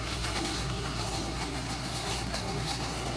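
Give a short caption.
Small gasoline engine of a Barreto walk-behind trencher running steadily under load as its digging chain cuts a trench through hard clay and rock.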